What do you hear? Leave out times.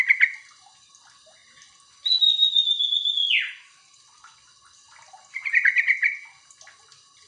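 Yellow-vented bulbul calling.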